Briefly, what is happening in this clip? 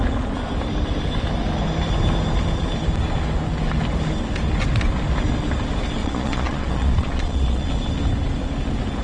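Homemade all-wheel-drive mobility scooter driving along a trail: a steady motor whine over the rumble of its tyres on the path, with small clicks and knocks from the ride.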